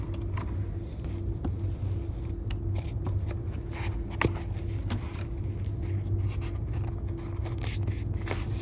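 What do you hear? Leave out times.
Steady low room hum with a faint steady tone, under scattered light clicks and scrapes from handling at a desk.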